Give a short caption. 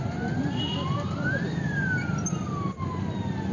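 Emergency alarm siren of a gold-loan finance company branch wailing.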